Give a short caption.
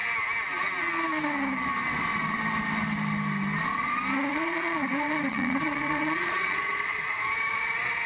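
Crosscar's engine heard from inside the cockpit at racing speed, its pitch climbing and falling over and over as it accelerates, shifts and lifts off through the corners.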